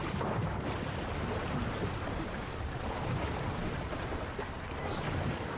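Steady wash of choppy sea water and wind around a small rowboat.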